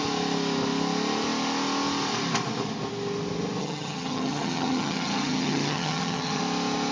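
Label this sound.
car engine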